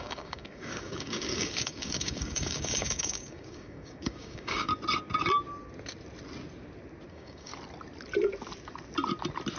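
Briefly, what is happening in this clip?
A metal camp bowl clinks and rings as it is set down and handled. Later a dog laps water from a bowl, a quick run of light, repeated laps.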